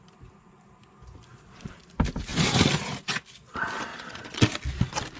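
Packaged frozen food being handled in a small fridge's freezer compartment: plastic wrapping rustling and a cardboard box knocking. It starts about two seconds in, with a few sharp knocks near the end.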